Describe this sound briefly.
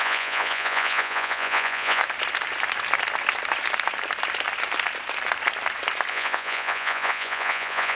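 Audience applauding: many hands clapping at a steady level throughout.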